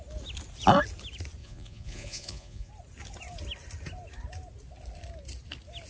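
Newly hatched Pekin ducklings and their hen calling in the nest: a run of short, repeated high peeps and softer lower arched calls, about two or three a second. One brief louder sound about half a second in.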